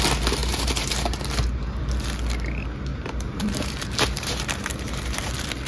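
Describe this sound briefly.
Foil wrappers of Pokémon trading-card mini booster packs being crumpled and torn open by hand.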